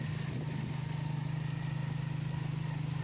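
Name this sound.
motorcycle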